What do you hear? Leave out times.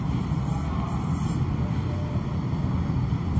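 Marker pen stroking on a whiteboard as numbers are written, faint short scratches over a steady low background rumble.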